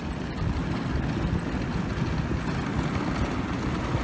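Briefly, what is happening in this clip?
Wind rumbling on the microphone, together with tyre and road noise from a Honda ATV being towed on a strap behind an SUV. It grows louder as the speed picks up.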